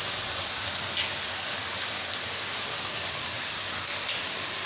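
Cut okra frying in hot oil in a kadai, a steady sizzle, with a couple of short clicks about four seconds in.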